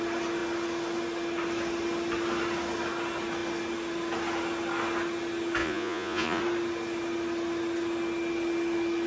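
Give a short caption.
Ridgid 16-gallon wet/dry shop vacuum running with a steady whine and rush of air, the hose picking up bits of debris off the garage floor in scattered short rattles.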